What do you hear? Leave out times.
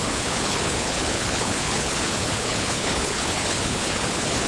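Waterfall pouring steadily, a loud continuous rush of falling water, running high after a big storm.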